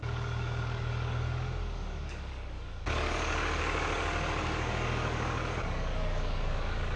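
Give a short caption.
Tractor diesel engine running close by while pulling a feed mixer wagon.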